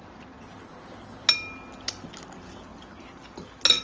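Metal forks clinking against ceramic bowls while eating: one sharp, ringing clink about one and a half seconds in, a lighter tap soon after, and a quick cluster of clinks near the end.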